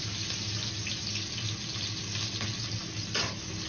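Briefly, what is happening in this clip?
Onion and green chilli sizzling steadily in hot oil in a metal kadhai.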